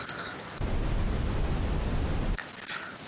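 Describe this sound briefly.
A few faint computer keyboard and mouse clicks as a link is entered into a chat, with two stretches of low muffled noise between them.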